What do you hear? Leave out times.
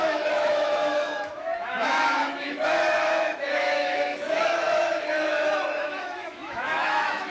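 A crowd of people singing together in loud unison, with long held notes one after another.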